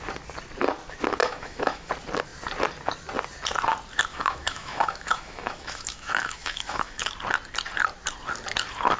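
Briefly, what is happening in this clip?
Close-up crunching and chewing of pieces of baked clay pot, with many sharp, irregular cracks as the fired clay is bitten and ground between the teeth.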